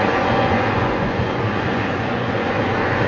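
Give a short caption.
Boeing 777's twin GE90 turbofan engines running steadily as the airliner taxis close by.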